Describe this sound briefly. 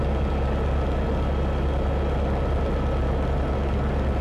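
Helicopter in flight heard from inside the cabin: loud, steady rotor and turbine noise, a deep drone with a constant high whine over it.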